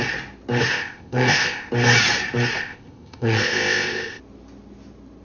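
KitchenAid food processor pulsed in short bursts, its motor humming as the blade chops banana and dry powders into a crumbly mix. There are about six quick pulses, the last a longer run of about a second.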